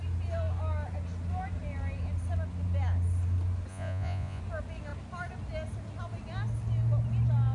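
Indistinct speech of a person addressing a gathered group, over a steady low rumble.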